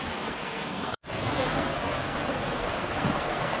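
A small mountain creek running over rocks, giving a steady rush of water. It cuts out abruptly for a moment about a second in, then the same rush carries on.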